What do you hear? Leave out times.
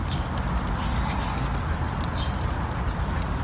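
Steady rain falling outdoors: an even hiss with a few scattered taps of drops.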